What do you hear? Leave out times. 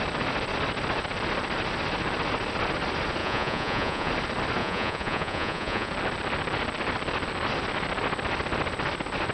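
Harsh, steady, loud noise from a Runcam 2 action camera's built-in microphone while it flies on a drone, with a faint steady tone underneath. The noise drowns out the motors and propellers, and the owner wonders whether it is a hardware fault or something a firmware update could fix.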